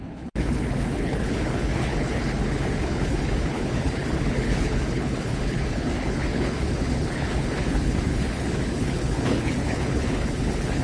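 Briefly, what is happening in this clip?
Jet airliner's engine and airflow noise heard from inside the cabin as the aircraft moves on the ground, a steady loud rumbling roar with a thin high whine over it.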